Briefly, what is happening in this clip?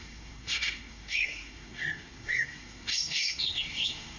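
Caged male leafbird (cucak ijo) singing in full voice: a rapid, varied run of chirps, whistles and falling slurred notes, broken by a few short pauses.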